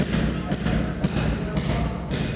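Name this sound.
footsteps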